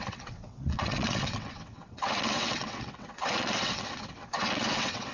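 Recoil starter of a Redmax EBZ8500 backpack blower's two-stroke engine pulled six times, about once every second and a bit, cranking the engine over for a compression test with a gauge in place of the spark plug. Each pull starts sharply and fades, and the engine does not fire.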